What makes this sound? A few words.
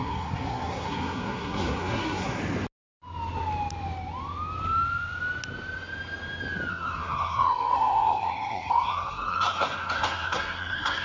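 siren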